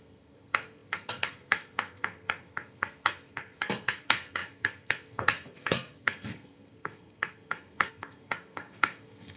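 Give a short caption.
Kitchen knife dicing boiled potato on a wooden cutting board.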